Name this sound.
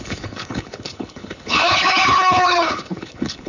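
lamb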